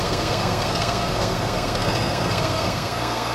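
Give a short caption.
Rung Fu RF-45 clone mill-drill converted to CNC, running a warm-up program with no cutting: a steady mechanical hum of the axis drive motors and machine with a few constant tones.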